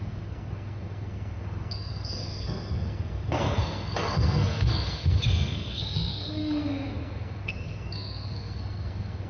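Badminton rally on a wooden indoor court: sneakers squeak repeatedly on the floor, with sharp racket hits on the shuttlecock and heavy footfalls. The hits and footfalls are loudest between about three and five seconds in. A steady low hum runs underneath.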